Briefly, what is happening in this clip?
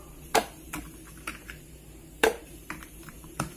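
Ice cubes dropped one at a time into a plastic blender jar of passion-fruit pulp, making about a dozen sharp clicks and clunks at irregular intervals, with a few louder knocks among them.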